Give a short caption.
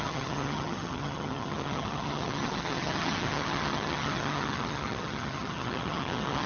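Surf breaking and washing over a pebble beach in a steady, noisy roar.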